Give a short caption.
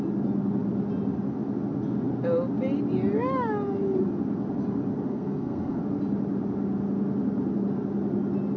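Steady road noise inside a moving car's cabin.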